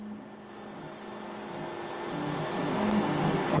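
Steady background hum of a motor or machine with several even tones, growing gradually louder.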